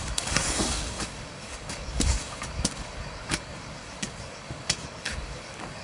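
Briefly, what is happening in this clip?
Irregular sharp knocks and clicks, a dozen or so spaced unevenly.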